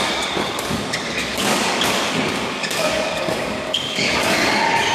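Badminton doubles rally: rackets striking the shuttlecock in short cracks, one loud hit about four seconds in, with brief squeaks of court shoes on the mat.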